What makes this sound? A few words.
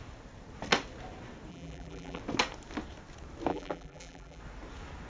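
knocks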